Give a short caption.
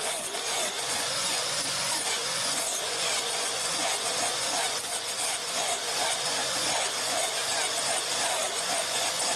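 Angle grinder with a cutting disc running steadily against a spinning block of glued pine strips, the motor's whine under a continuous rasp of wood being ground away.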